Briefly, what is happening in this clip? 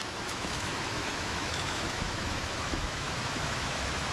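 Steady, loud rush of a waterfall's falling water, with a few faint clicks here and there over it.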